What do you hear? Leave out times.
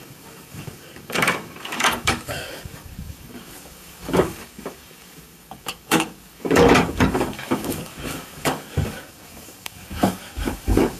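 A door being handled: irregular clicks, knocks and thumps.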